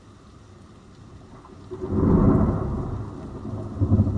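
Thunder rumbling: it builds a little over one and a half seconds in, peaks, then rolls on with a second swell near the end, over a steady hiss of rain.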